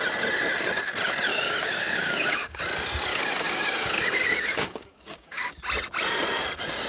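Electric motor and geared drivetrain of a 1/10-scale RC 4x4 trail truck whining under throttle in bursts, the pitch wavering as the load changes. It cuts out for about a second a little past halfway, then comes back.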